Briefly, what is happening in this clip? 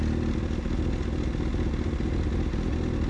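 Motorcycle engines idling steadily: a Kawasaki Z750's inline-four breathing through an SC Project aftermarket exhaust.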